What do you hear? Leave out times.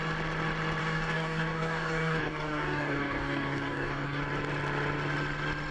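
2003 Yamaha R1's 998 cc inline-four engine running hard at track speed, its pitch climbing and falling with the throttle and stepping sharply at gear changes several times, over steady wind rush.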